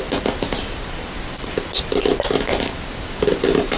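A woman speaking softly, half-whispered, close to the microphone, with crisp mouth clicks between the words.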